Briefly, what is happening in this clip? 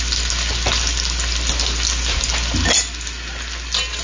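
Chicken strips frying in hot oil in an enameled cast-iron pot: a steady crackling sizzle. A few sharp knocks of a spoon against the pot stand out.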